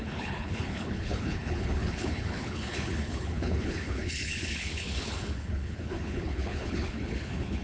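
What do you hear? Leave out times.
CSX mixed freight train moving along the rails with a steady, loud low rumble.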